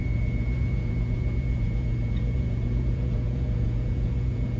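Steady hum of a running electric motor, such as a fan, with a thin high whine held over a soft hiss.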